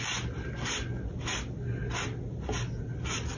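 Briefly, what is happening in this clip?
Paintbrush strokes on rough watercolor paper: a series of short, irregular scratchy swishes, a few of them longer and louder, over a steady low hum.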